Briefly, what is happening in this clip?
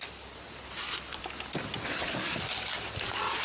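A hooked fish splashing at the water's surface as it is drawn in on a line.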